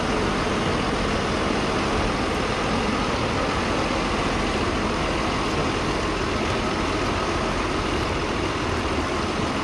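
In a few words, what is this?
tractor engine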